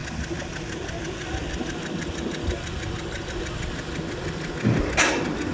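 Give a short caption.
Diesel engines of heavy construction machinery and trucks running steadily.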